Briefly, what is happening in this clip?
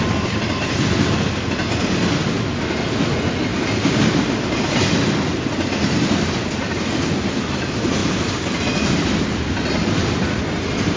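Intermodal freight train cars rolling past: a steady clickety-clack of wheels over rail joints.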